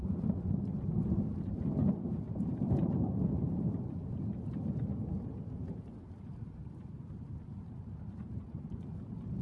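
Thunder: a long low rumble that swells, is loudest about two and a half seconds in, then dies away into a lower steady rumble. Under it runs an even hiss of rain.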